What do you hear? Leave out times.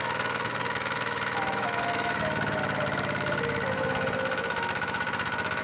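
Kubota RT140 single-cylinder diesel on a two-wheel walking tractor running steadily under load as it hauls a trailer of rice sacks through soft field ground, with a rapid, even putter.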